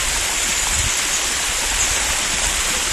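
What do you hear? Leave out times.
Small mountain brook flowing over stones: a steady rush of running water.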